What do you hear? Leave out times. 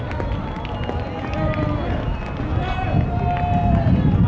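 Wind buffeting the microphone in low, surging gusts, with indistinct voices talking throughout.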